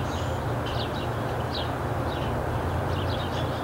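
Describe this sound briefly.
Outdoor ambience: small birds chirping in short, repeated calls over a steady low rumble.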